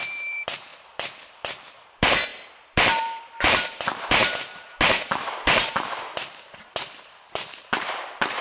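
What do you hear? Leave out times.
Revolver fired in fast strings of shots, each crack trailing off in an echo, with steel plate targets ringing after some hits.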